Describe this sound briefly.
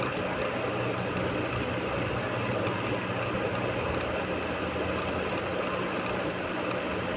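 Steady background noise: a low hum and hiss with a constant faint high-pitched whine over it.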